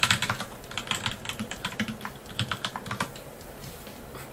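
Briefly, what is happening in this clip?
Typing on a computer keyboard.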